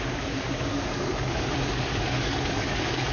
koeln, street after heavy rain
recorded june 22nd, 2008, around 10 p. m.
project: "hasenbrot - a private sound diary"
Cologne, Germany